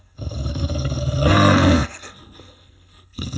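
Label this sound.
dog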